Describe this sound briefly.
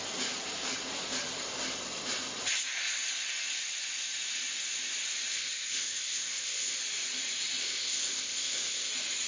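LNER A4 Pacific steam locomotive standing still, with a steady high hiss of escaping steam.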